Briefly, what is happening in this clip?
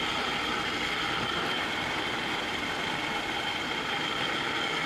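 DFG-250E edge floor grinder running, its motor spinning the grinding disc along a concrete edge, together with the dust extractor drawing through its hose: a steady mechanical whine made of several steady tones.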